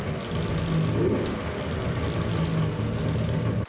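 Polaris XCR 600 two-stroke triple snowmobile engine running with smoky exhaust, the revs rising and falling a few times under light throttle blips, running again after its clogged carburetor jets were cleared. The sound drops out abruptly for a moment near the end at a cut, then the engine carries on.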